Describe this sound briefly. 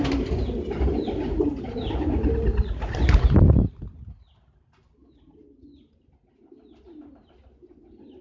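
Domestic pigeons cooing repeatedly while feeding on grain.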